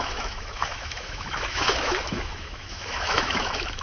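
People wading through thigh-deep water, the water sloshing and splashing around their legs, swelling with the strides about two seconds in and again near the end.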